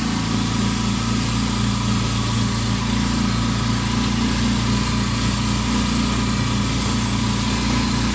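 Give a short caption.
Engine of a small public passenger vehicle running steadily, heard from inside among the passengers.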